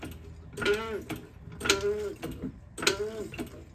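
Jack being pumped to raise a Honda CR-V's lower control arm under the strut, with a squeak on each stroke that rises and falls in pitch. Four squeaks, about one a second.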